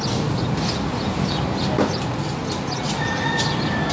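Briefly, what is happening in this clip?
Round scad grilling over charcoal.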